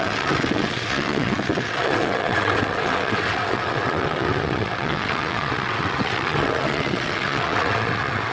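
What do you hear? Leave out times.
KTM 250 Adventure's single-cylinder engine running steadily as the motorcycle rides a dirt trail, under a constant rush of wind and road noise.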